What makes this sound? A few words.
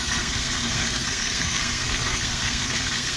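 pouring water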